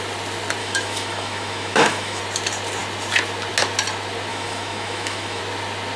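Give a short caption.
Metal spoon clinking and scraping against stoneware bowls while scooping cooked rice, in a dozen or so irregular sharp clinks.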